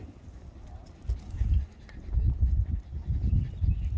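Wind buffeting the microphone in irregular gusts, a low rumble that starts about a second in.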